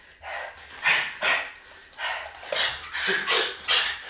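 A man's heavy, rapid breaths, huffed in and out about twice a second with exertion.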